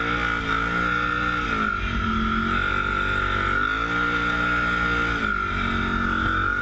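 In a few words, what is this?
ATV engine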